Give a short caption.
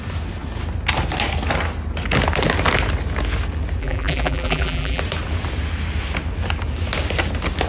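Clear plastic poly bags crinkling and crackling as new cotton T-shirts are handled and slid out of them, in irregular bursts.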